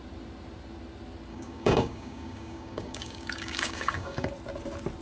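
A single sharp knock about one and a half seconds in, then soft splashing and small clinks as komatsuna soup is poured into a wooden soup bowl.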